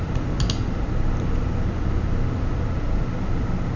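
A couple of soft, quick clicks a little under half a second in, a computer mouse button being clicked, over faint room tone with a low hum.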